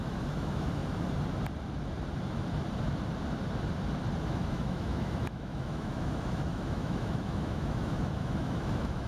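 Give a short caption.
Steady rushing of a fast-flowing river, with a few brief dips in level.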